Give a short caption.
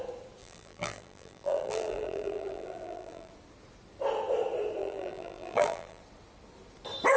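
Rottweiler barking.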